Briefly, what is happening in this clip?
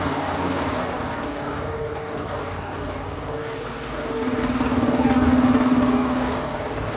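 Micro-tuned tubes with paper mallet tops, driven by sub-audio tones, sounding together.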